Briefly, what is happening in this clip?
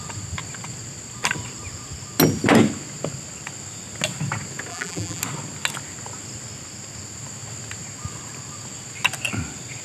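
Scattered clicks, clinks and rattles of hand tools and metal and plastic parts as a chainsaw is taken apart by hand.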